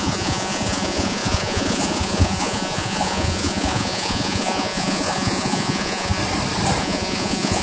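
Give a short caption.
Steady rush of cooling water running through hoses into the trough of a copper-rod continuous casting line, over a constant machinery hum.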